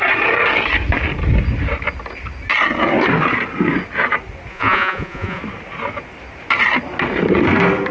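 A long-handled ladle stirring cooked rice in a large metal pot, scraping through the rice with several sharp knocks against the pot.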